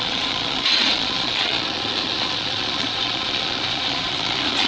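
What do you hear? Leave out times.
Hitachi crawler excavator's diesel engine running steadily under load while it digs out a ditch, with scattered knocks and clanks from the bucket and arm.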